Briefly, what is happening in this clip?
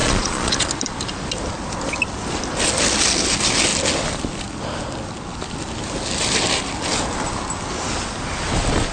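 Wind buffeting the microphone, with a rough rumble underneath and many short rustles and knocks from kit being handled on a grassy bank.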